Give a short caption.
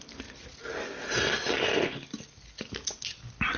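Breathy, unintelligible whispering and exhales close to the microphone, in two stretches, with a few wet mouth clicks between them.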